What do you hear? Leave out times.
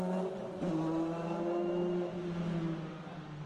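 Dallara F301 Formula 3 single-seater racing engine at full throttle, its pitch climbing and dropping again and again as it accelerates, shifts gear and brakes for the hairpins.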